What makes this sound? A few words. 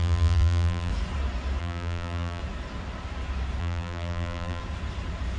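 van engine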